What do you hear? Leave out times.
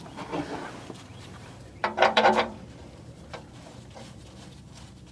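Handling noises of the oil drain plug being threaded back into the engine's oil pan by hand: scattered clinks and scrapes.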